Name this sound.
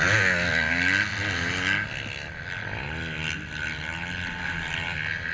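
dirt bike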